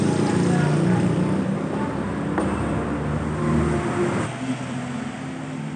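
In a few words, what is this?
vehicle engine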